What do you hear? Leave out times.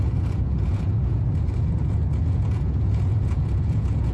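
Inside the cabin of an Airbus A350-1000 during takeoff: its Rolls-Royce Trent XWB engines at takeoff thrust, a loud, steady deep rumble.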